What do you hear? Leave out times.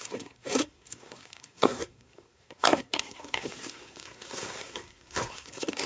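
Hands squeezing, pressing and stretching pink slime packed with white foam chunks, giving irregular crackles and pops with stretches of denser crackling.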